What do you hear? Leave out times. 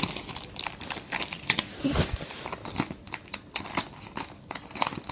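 Clear plastic binder pages crinkling and crackling in many small, irregular rustles as trading cards are handled and slid into the pockets.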